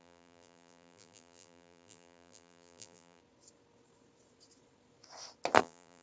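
Plastic LEGO pieces clicking faintly as they are handled and pressed onto a small model. Near the end there is a brief scrape, then a single louder knock as the model is set down on the cutting mat.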